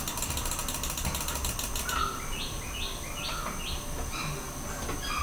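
Rapid clicking, like a mouse scroll wheel being turned, for about two and a half seconds. It is followed by a run of short chirps, about two or three a second, over a faint steady hum.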